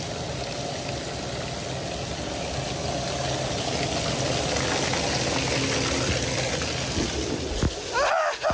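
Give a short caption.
Running and splashing water of water-park slides and fountains, a steady rush that changes abruptly at several cuts, with voices and short shouts in the background.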